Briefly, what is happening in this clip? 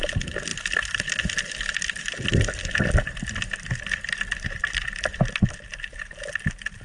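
Underwater sound picked up by a diver's camera: muffled thumps and scattered clicks of water movement.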